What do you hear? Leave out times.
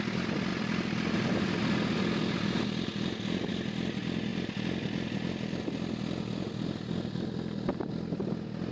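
2013 Honda CBR1000RR Fireblade's inline-four engine through a Yoshimura R77 carbon-fibre exhaust.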